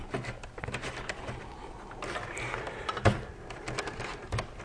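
A single 1.5 mm² PVC-insulated stranded conductor being fed down PVC conduit and drawn through at the switch box: irregular light clicks and rustling of the cable sliding against the conduit and box. One sharper knock comes about three seconds in.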